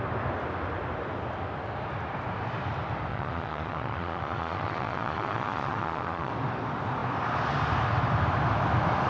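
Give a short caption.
Jet airliner's engines passing.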